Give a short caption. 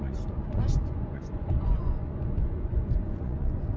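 Steady low road rumble inside a moving car's cabin, the tyre and engine noise of driving along, with a few faint short clicks scattered through it.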